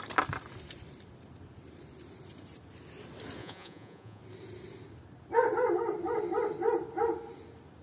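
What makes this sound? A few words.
dog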